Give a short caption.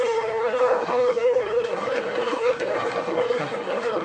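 Blackpool's illuminated Western Train tram running along the track, heard from inside the carriage: a continuous rolling noise.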